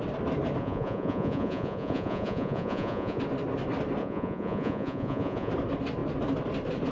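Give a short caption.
Bolliger & Mabillard dive coaster train climbing its chain lift hill: the lift chain runs with a steady, loud clatter.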